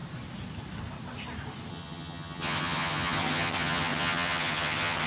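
Steady hiss of rain falling on a surface, with scattered small drop clicks. It starts abruptly about halfway through over a quiet low background and grows louder toward the end.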